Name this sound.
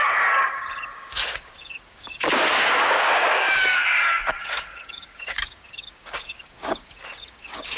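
gunshot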